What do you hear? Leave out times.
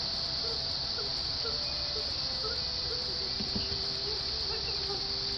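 Steady, high-pitched chorus of insects, with scattered faint short chirps over it.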